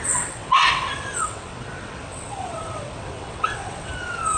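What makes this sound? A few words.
dog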